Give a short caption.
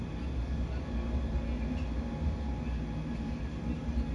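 Stuttgart rack railway railcar running downhill on its rack track: a steady rumble with a faint hum through it.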